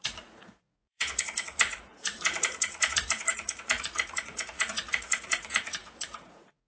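Computer keyboard being typed on in quick runs of keystrokes, several a second, with a short break about half a second in; the typing stops about six seconds in.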